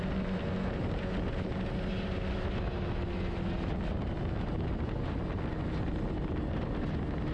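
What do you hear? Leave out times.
Yamaha Bravo snowmobile's two-stroke engine running steadily under way.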